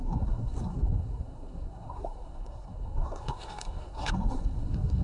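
Wind buffeting the microphone in a low, uneven rumble while a hooked crappie is reeled in. A few short, sharp sounds come between about three and four seconds in.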